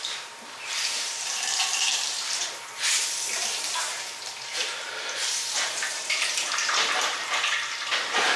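Potato water squeezed from a wrung-out dish towel full of shredded potatoes, trickling and splashing into a stainless-steel bowl in uneven spurts.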